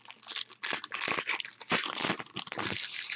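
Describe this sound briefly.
Foil wrappers of 2015 Panini Elite Extra Edition baseball card packs being torn open and crumpled by hand, one pack after another: a continuous, irregular crinkling and tearing.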